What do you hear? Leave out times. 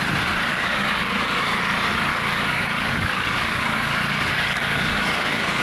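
Eurocopter EC155 helicopter running on the ground, its twin turbines and rotors turning steadily as it turns on the spot. A hissing whine swells and fades a few times over the steady low drone.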